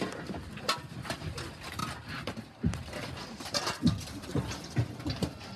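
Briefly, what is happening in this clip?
Steel armour and weapons clanking and knocking over and over in a close armoured melee, with irregular sharp metal impacts.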